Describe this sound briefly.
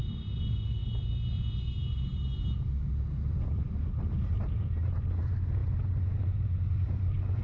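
Motorcycle engine rumbling under wind buffeting on the bike-mounted microphone while riding along a street.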